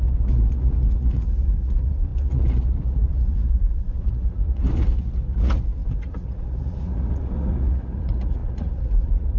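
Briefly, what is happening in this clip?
Steady low rumble of a vehicle on the move, engine and road noise heavy in the bass.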